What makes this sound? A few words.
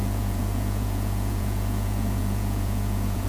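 hum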